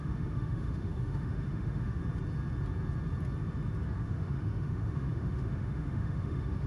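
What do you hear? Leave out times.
Steady low rumble of a Boeing 757-200's engines and airflow heard inside the passenger cabin, with a few faint steady whining tones above it.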